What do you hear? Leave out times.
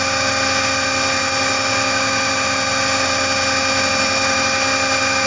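Milling machine, driven by a 1.5 kW synchronous motor through a 1:3 planetary gearbox, cutting a slot to full 16.5 mm depth with a 12 mm end mill.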